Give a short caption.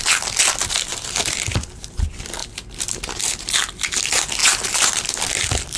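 Foil trading-card pack wrappers crinkling and tearing as packs of 2017-18 Panini Contenders basketball cards are ripped open and the cards handled.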